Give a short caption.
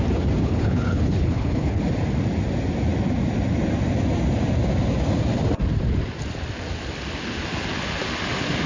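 Sea surf: waves breaking and foaming over rocks and shingle, with wind buffeting the microphone.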